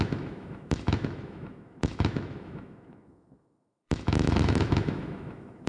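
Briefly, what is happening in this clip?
Aerial fireworks bursting.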